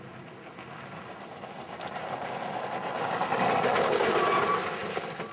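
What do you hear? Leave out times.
Downhill mountain bike passing close on a gravel trail.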